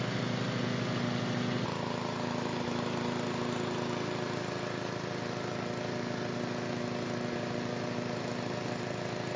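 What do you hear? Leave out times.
Riding lawn mower engine running steadily with the blades engaged, while water from a PVC-pipe deck washer sprays up under the deck to wash out the clippings.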